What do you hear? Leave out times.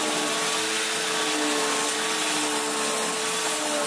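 Electric power tool running while working wood, its motor whine dipping and rising in pitch as the load changes.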